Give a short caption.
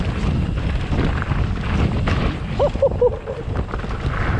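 Wind buffeting the camera microphone over the rumble and rattle of an Ibis Ripley 29er mountain bike rolling fast down a rocky dirt trail, tyres and frame clattering over stones.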